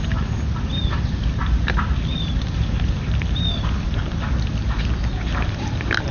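Several cats eating cooked rice from a metal tray: many small, irregular clicks and smacks of chewing and licking. A short high chirp repeats about every second and a quarter over a steady high-pitched hum.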